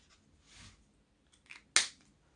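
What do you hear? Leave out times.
Handling of a yellow Edding 5100 acrylic paint marker.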